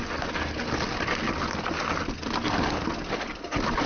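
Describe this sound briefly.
Mountain bike descending a rough, rocky trail: tyres grinding over rock and the bike rattling, with frequent sharp knocks throughout.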